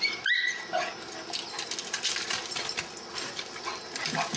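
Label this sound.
dog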